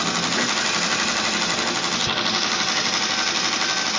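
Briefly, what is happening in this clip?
Multi-needle embroidery machine stitching at speed: a fast, even mechanical rattle of the needles.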